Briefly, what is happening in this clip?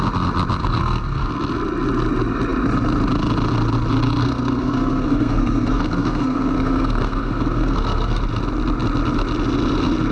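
Racing kart engine running hard on track, heard from a camera mounted on the kart. The engine note stays loud and steady and eases briefly a couple of times as the kart slows for corners.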